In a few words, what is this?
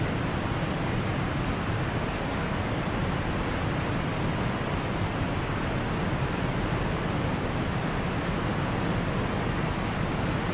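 river rapids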